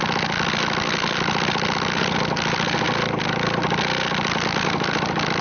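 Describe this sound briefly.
Two-stroke scooter engines running steadily as a group of vintage scooters rides along at low speed.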